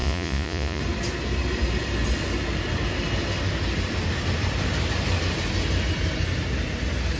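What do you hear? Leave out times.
BNSF freight train of autorack cars rolling past close by: a steady low rumble of steel wheels on rail.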